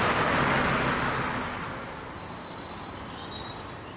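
A road vehicle passing: a rush of road and wind noise with a low engine hum, fading away over about two seconds. Faint bird chirps follow near the end.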